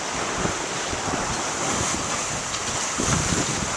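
Steady rush of wind on the microphone and water washing along the sides of a sailboat under way, with no voices.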